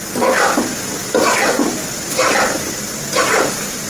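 Metal spatula stirring and scraping shredded raw mango through hot sugar syrup in a kadai, in four even strokes about a second apart.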